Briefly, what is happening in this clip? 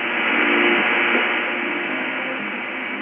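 Shortwave AM broadcast from Africa No.1 on 9580 kHz, played through a Lowe HF-235 receiver: a steady hiss of band noise with the station's programme faint beneath it as a few held tones. The sound is muffled and narrow, with no treble.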